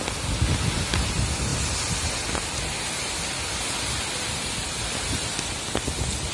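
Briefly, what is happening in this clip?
Heavy tropical-cyclone rain pouring down in a steady hiss.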